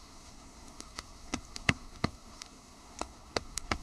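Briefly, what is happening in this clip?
Hatchet chopping a stick into kindling against a log.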